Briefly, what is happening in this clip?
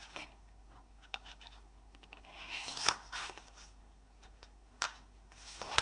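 Hands handling the cardboard and plastic packaging of an album box set.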